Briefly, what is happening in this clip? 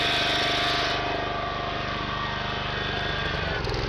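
John Deere 14SE walk-behind mower engine running fast.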